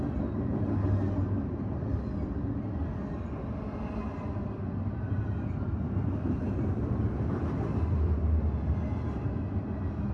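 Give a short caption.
Double-stack container cars of a Canadian Pacific freight train rolling past close by: a steady rumble of steel wheels on the rails that swells now and then.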